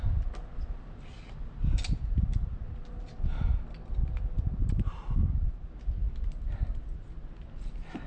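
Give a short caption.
Low rumbling wind noise with scattered light clicks and clinks as folding trail-running poles are handled and collapsed, under faint voices.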